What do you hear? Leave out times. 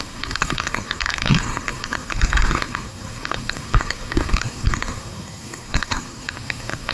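Mountain bike ridden over rough hill grass: irregular clusters of clicking and rattling from the bike and its mounted camera.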